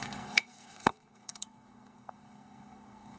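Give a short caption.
Light handling of a pair of plastic sport sunglasses.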